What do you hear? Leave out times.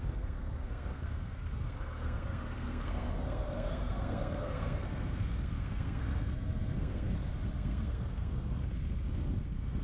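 On-board sound of a BMW F800 GS parallel-twin engine running under way.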